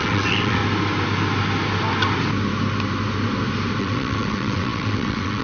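Steady machine hum with an even rushing noise underneath, and one faint click about two seconds in.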